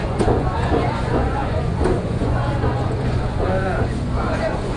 Zhongxing Rd., Banqiao Dist., New Taipei City - Walking un the traditional market
Walking in the traditional market
Sony PCM D50+ Soundman OKM II
17 June 2012, 07:55